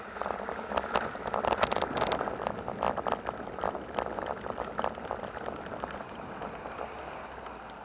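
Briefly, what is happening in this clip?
Bicycle rolling over cobblestone paving: a steady rumble from the tyres.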